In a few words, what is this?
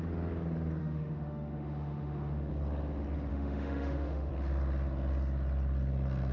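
airboat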